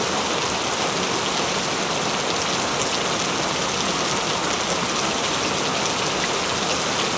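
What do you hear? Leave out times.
Steady rain: an even hiss of many falling drops.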